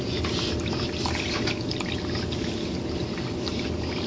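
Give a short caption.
Pet water fountain's frog-shaped spout trickling a steady stream of water into its bowl, over a steady low hum. Small splashes and laps come in as cats drink from and paw at the water.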